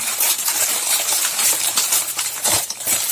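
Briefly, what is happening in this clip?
Plastic packaging crinkling and rustling as hands unwrap an inflatable air-column cushion bag and its plastic outer wrap.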